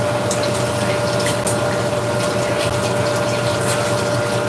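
Chopped tomatoes and garlic sizzling gently in a frying pan, a steady hiss with scattered faint crackles, over a constant low hum.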